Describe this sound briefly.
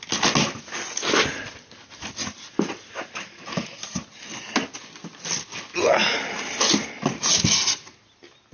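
Utility knife slitting packing tape along a cardboard box.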